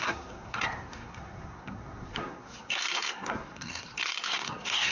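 Milwaukee Fuel cordless impact tool hammering on a 32 mm CV axle nut in several short bursts, the longest about three seconds in, loosening the nut.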